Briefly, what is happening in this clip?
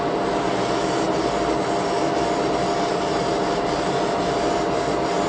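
Airbrush spraying paint with a steady hiss over the constant hum of a motor in a hobby spray booth.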